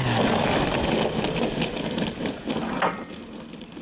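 A scale RC warbird model's engine running at low throttle as the plane rolls out on grass after landing. It is loudest at first and fades, with a single sharp knock about three seconds in.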